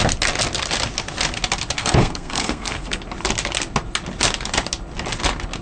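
Anti-static shielding bag crinkling and crackling as a motherboard is slid out of it: a dense run of irregular crackles, with a louder one about two seconds in.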